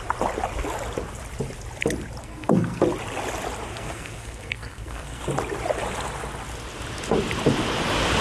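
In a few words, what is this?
paddle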